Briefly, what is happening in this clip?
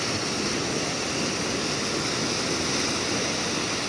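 Ocean surf breaking just offshore and washing up a sandy beach in shallow sheets of foam.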